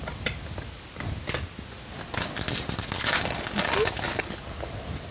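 Foil trading-card pack wrapper torn open and crinkled by hand. It is loudest between about two and a half and four seconds in, after a few light clicks of cards being handled.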